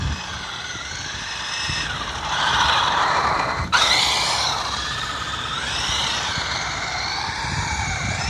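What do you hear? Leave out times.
Electric motor and gearbox of a WLtoys A959B RC buggy whining, the pitch repeatedly rising and falling with the throttle as its four wheels spin and slide on ice.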